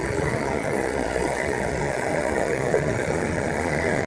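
Suzuki Wagon R hybrid's three-cylinder petrol engine idling steadily, just started on fresh oil after an oil change. The sound cuts off suddenly near the end.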